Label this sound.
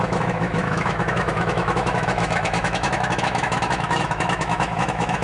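outboard motor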